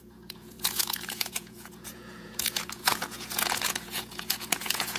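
Wax-paper wrapper of a 1979 trading-card pack being torn open and crinkled by hand, a run of irregular crackles that starts about half a second in.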